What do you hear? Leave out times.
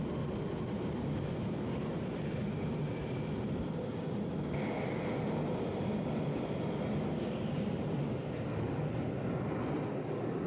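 London Underground tube train running along the platform: a loud, steady rumble of wheels and motors, with a faint rising whine early on.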